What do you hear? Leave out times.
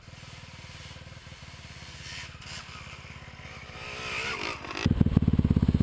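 Dirt bike engines.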